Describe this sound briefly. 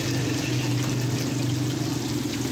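Chapli kebabs frying in a wide pan of hot oil: a steady sizzle that swells louder at times, with a low steady hum underneath.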